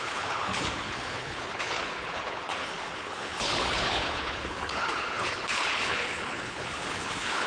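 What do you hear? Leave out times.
Ice hockey play: skate blades scraping and hissing on the ice, with several sharp knocks of sticks and puck.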